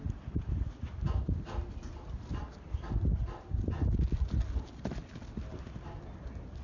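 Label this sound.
sheep hooves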